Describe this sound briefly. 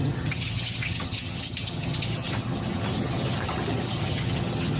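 Water from a garden hose spraying steadily onto a large dog's thick wet coat.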